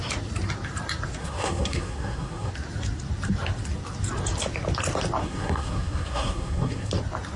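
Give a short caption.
A small dog chewing and biting food taken from chopsticks, making irregular wet clicks and smacks.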